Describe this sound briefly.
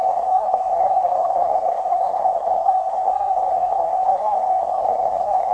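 Steady, muffled, narrow-band hiss picked up by a waterproof camera submerged in a creek.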